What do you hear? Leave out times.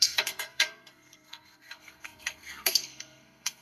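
A metal spoon scraping and knocking dried dough crust off the stainless-steel bowl rim of a dough mixer. It strikes several sharp metallic clinks that ring briefly, with scraping between them.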